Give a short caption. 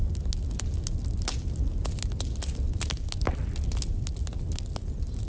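Pen scratching and tapping on a workbook's paper pages: small scattered clicks and scratches over a steady low hum.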